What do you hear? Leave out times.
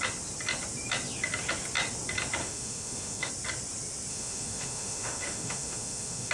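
Small metal clicks and taps of hand tools working a bolt and nut on a steel golf trolley frame.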